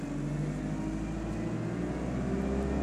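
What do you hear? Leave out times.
Single-deck bus's engine heard from inside the passenger saloon.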